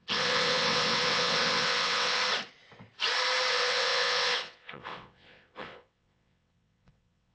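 Cordless drill boring a couple of pilot holes through a plywood plaque, in two steady runs of about two seconds and just over a second, each starting and stopping abruptly. A few light knocks follow the second run.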